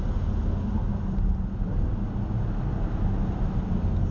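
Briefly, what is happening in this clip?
BMW F80 M3 Competition's 3.0-litre twin-turbo inline-six, heard from inside the cabin at track pace.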